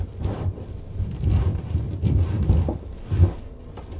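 Plastic foil deco mesh crinkling and rustling as it is gathered and scrunched in the hands, with soft knocks of handling on the work surface.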